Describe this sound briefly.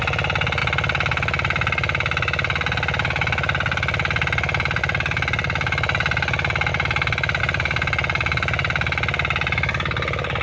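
6 hp diesel power weeder's single-cylinder engine running steadily with a fast, even firing beat as its rotary tines till the soil.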